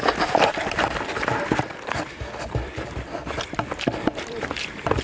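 Trail runners' footsteps on a stony, gritty path: an irregular patter of crunches and scuffs, with rustle from the handheld camera moving.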